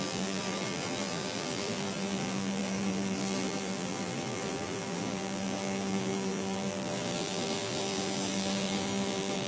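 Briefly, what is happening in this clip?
Hydraulic mast goods lift's power pack, its electric motor and pump, running steadily while the lift platform rises: a steady hum over an even rushing noise.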